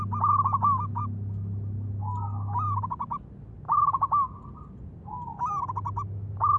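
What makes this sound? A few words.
zebra dove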